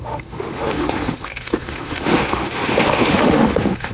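A large mixed lot of costume jewelry (metal chains, beads, brooches and bangles) clattering and clinking as it is tipped out and spread by hand, a dense rattle of many small clicks that grows busier near the end.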